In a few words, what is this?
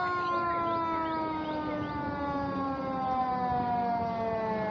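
siren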